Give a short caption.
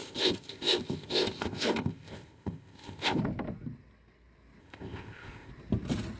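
Handsaw cutting through a plywood formwork sheet.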